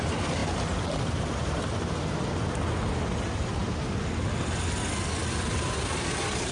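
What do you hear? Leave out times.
Radio-controlled scale trucks running through mud and water, their motors and tires making dense, steady noise.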